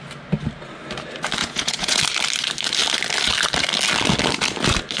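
Foil Donruss football card pack crinkling and tearing as it is handled and opened, a dense rapid crackle that starts about one and a half seconds in and stops just before the end.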